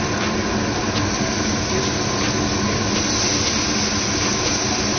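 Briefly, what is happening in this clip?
A steady, machine-like rushing hum, like a motor or fan running.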